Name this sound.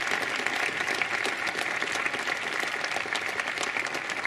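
applause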